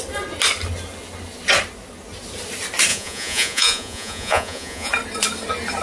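A spatula tapping and scraping against a bowl as thick palm nut cream is scraped out into a stainless steel pot, about six light taps roughly a second apart.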